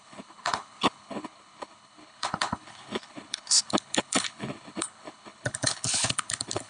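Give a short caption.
Computer keyboard and mouse clicks.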